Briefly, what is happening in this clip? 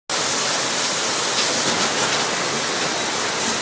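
Floodwater rushing in a fast muddy torrent, a steady even noise.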